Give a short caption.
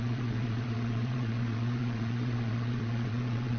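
Steady low hum over a constant even hiss, with no change throughout.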